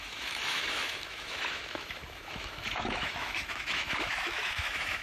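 Footsteps and rustling through undergrowth as a handler follows a beagle on a blood track, with a few sharp knocks and cracks about three seconds in.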